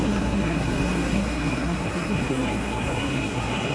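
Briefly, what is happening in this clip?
MTR East Rail line electric train running into the station and slowing to stop, its wheels and brakes squealing over a steady low rumble.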